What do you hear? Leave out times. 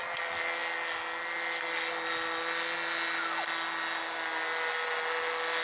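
An RC trainer plane's glow engine running steadily in flight overhead, a continuous buzz whose pitch barely changes and that grows slightly louder.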